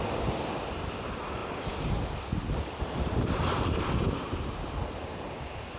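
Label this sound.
ocean waves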